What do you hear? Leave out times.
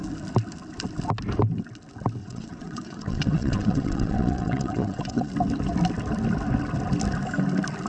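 Scuba regulator breathing heard underwater.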